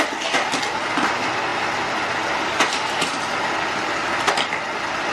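Hot Wheels Track Builder two-way booster running steadily, its motorised wheels whirring, with die-cast toy cars clicking through it and along the plastic track a few times.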